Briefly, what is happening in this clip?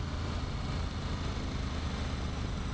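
Motorcycle riding at a steady speed on a wet road: an even rush of wind and tyre noise over a low engine rumble, with no change in pace.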